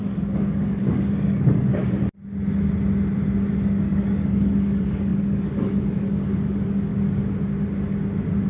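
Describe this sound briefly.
Passenger train coach running into the station, with a steady hum and rumble of the moving train.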